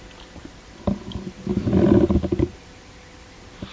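Brief burst of garbled, muffled digital-radio audio about a second in, lasting a second and a half: broken-up voice over the DV Switch Fusion link, mangled by packet loss.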